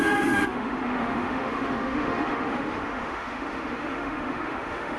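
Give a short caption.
Twin turbofan engines of a Boeing 787-8 Dreamliner climbing out overhead.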